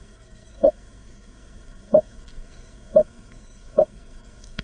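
Four short, sharp plops at uneven intervals, each about a second apart.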